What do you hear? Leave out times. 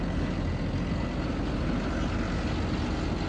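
Truck engine running as the truck crawls over a rough, rocky dirt track, with a thin steady whine over the engine.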